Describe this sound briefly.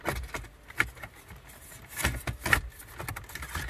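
Plastic trim pieces around a Subaru Outback's gear shifter being handled and lifted, giving a run of irregular plastic clicks, knocks and rattles.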